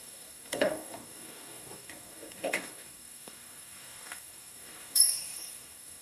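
Steel snap ring being pried off a riding mower's front steering spindle with a hand tool: a few short metal scrapes and clicks, then near the end a sharp metallic clink with a brief bright ring.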